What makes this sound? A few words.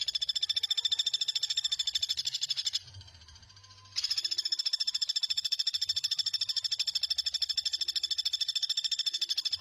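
woodpecker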